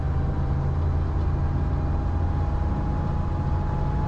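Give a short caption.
1952 Willys Wagon driving along, with steady engine and road noise. A faint whine rises slightly.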